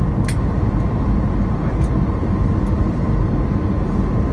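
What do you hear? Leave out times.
Steady cabin noise of an Airbus A320 on approach to landing, heard from a seat beside the engine: an even rumble of the engine and airflow with a faint steady whine.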